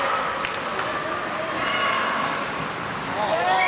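Young ice hockey players' voices calling out across an indoor rink over a steady wash of arena noise, with a shout near the end.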